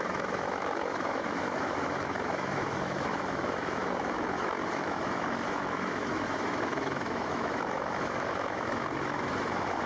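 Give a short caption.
Sikorsky CH-53 heavy-lift helicopter hovering low and close by, its rotors and turbine engines making a loud, steady noise.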